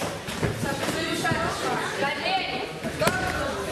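Gloved punches landing as a few sharp thuds, the loudest near the end, as a fighter goes down onto the ring canvas, with shouting voices in the hall between the blows.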